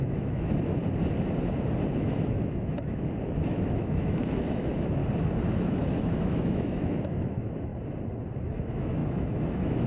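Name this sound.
wind noise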